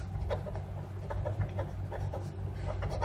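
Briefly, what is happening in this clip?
Pen writing on paper: a run of faint, short scratching strokes as words are written, over a steady low hum.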